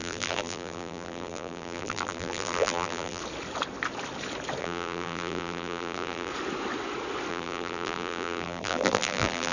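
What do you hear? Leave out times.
Shallow rocky stream trickling steadily.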